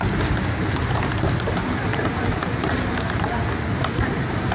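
Steady rain with a hiss, and heavy drops striking a surface close to the microphone in sharp, irregular ticks several times a second.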